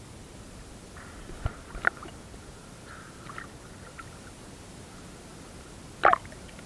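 Sea water splashing against a camera's waterproof housing held at the waterline, with a few sharp knocks on the housing: two about one and a half seconds in and a louder one near the end.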